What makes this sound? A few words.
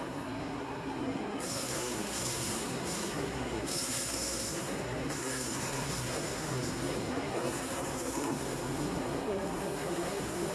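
train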